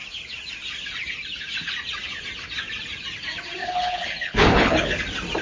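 A flock of young chickens peeping and cheeping steadily, with one lower call about three and a half seconds in. About four seconds in comes a loud scraping rush, lasting about a second, as the push broom shoves straw across the coop floor.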